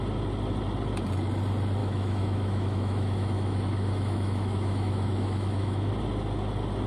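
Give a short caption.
Lincoln SA-200 engine-drive welder running steadily.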